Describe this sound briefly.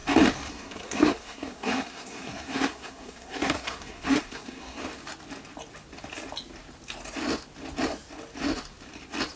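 Nugget ice being bitten and crunched between the teeth close to the microphone. Softer, scattered crunches come first.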